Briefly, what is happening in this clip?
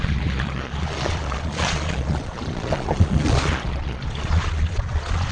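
Wind rumbling on the microphone over sea water washing and splashing in the surf.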